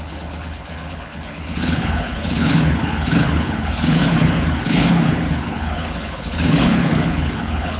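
Honda Supra 125's single-cylinder four-stroke engine idling, then revved in a series of about six short throttle blips. It carries the rough noise that the mechanic puts down to a worn connecting rod and its bearing, needing an engine teardown.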